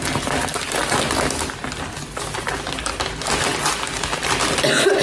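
A parcel's packaging being handled and torn open by hand, with crackly rustling and crinkling throughout. A short low pitched sound, a hum or coo, comes near the end and is the loudest moment.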